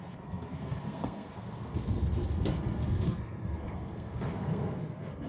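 Tap water running over parsley and a green pepper being rinsed in a stainless steel sink. The flow is louder from about two to three and a half seconds in, with a few small knocks.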